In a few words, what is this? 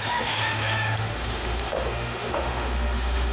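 rooster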